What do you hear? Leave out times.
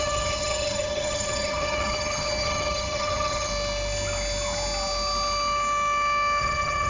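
Many fire sirens sounding together, mostly in held steady tones at several pitches, with a few wailing sirens gliding up and down over them: a collective siren salute.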